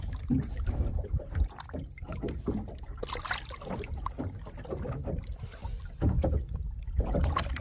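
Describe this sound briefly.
Water splashing and dripping, with scattered knocks and handling noise aboard a small open fishing boat as a longline is hauled in by hand, over a steady low rumble.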